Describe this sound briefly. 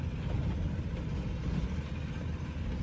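Old camper van's engine labouring in first gear up a steep hill, a steady low rumble heard from inside the cab.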